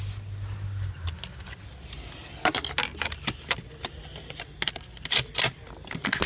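Plastic clicks and light knocks of a BlackBerry 8700g being handled, its back cover fingered, with several sharp clicks in the second half.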